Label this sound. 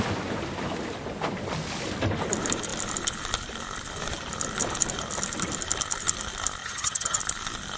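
waves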